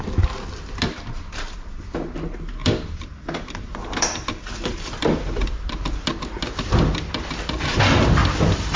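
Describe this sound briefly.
Hand screwdriver working the mounting screws of a scooter's plastic windscreen.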